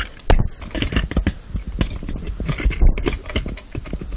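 Hard plastic toy parts of Power Rangers Zords clicking, knocking and scraping as they are handled and pressed onto pegs, with one sharper click about half a second in.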